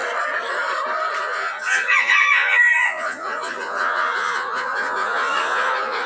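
A flock of hens clucking and calling continuously, with a louder call a little over one and a half seconds in.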